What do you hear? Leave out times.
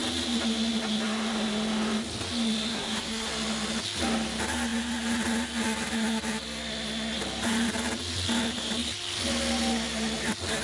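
Handheld orbital sander running steadily as it sands paint off an aluminium body panel: a continuous buzzing hum with the hiss of the pad on the surface, rising and falling slightly as it is worked across the panel.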